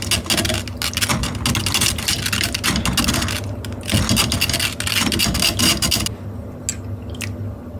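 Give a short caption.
Metal kitchen utensils clinking and scraping in a saucepan: scattered sharp clinks.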